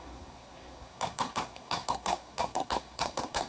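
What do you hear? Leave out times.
Typing on a MacBook Pro's low-travel butterfly-switch keyboard.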